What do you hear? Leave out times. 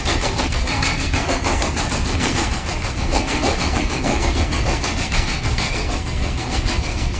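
Small quadruped robot (a Mini Cheetah) walking, its leg motors giving a steady mechanical whirring and rubbing noise without a break.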